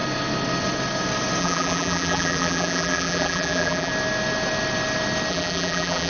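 Aerospatiale AS350B Ecureuil helicopter in flight, heard from inside the cabin: its single turboshaft engine and rotor give a steady drone with a high whine of several held tones. The high hiss grows brighter about half a second in.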